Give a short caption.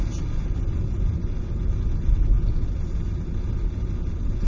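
Inside a moving car.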